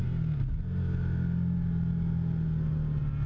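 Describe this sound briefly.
KTM RC8 V-twin sport bike's engine heard from an onboard camera, pulling hard on track: the engine note climbs in pitch, drops back at gear changes and throttle lifts, and climbs again, over a rush of wind noise.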